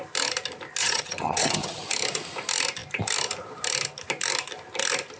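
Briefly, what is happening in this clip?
Hand ratchet wrench worked back and forth.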